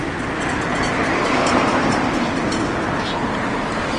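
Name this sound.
vehicle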